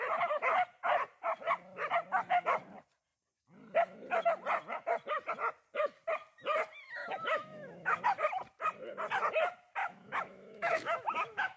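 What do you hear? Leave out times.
Several small dogs barking excitedly at a young snake on the ground: rapid, high barks that come almost without a break.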